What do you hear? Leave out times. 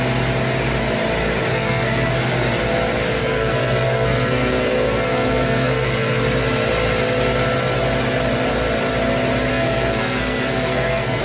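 Small gasoline engines of commercial lawn mowers running steadily while a walk-behind mower cuts grass.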